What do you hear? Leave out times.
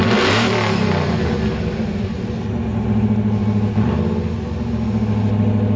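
Lifted mud trucks' engines running. A black Chevy pickup idles first.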